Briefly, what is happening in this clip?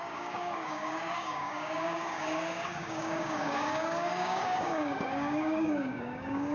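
Nissan Silvia drift car sliding with its engine revving hard. The revs rise and fall again and again, and the tyres squeal throughout.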